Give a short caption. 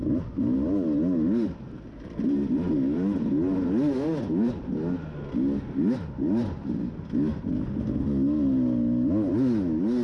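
Beta 300RR Race Edition's two-stroke single-cylinder engine, revving up and down again and again as the throttle is worked and eased, with a few short drops in level. Scattered knocks and clatter come from the bike over rough ground.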